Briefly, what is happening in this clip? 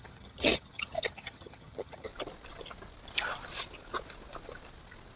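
A person eating with her hand, close to the microphone: chewing and crunching food, with many short wet mouth clicks and smacks, and soft squishing of rice being mixed and squeezed by hand on a plate.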